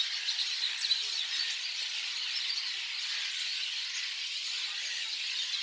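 A large flock of birds calling all at once: a dense, unbroken chatter of many overlapping high-pitched calls.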